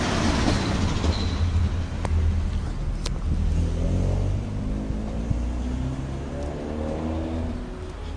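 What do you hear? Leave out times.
Street traffic.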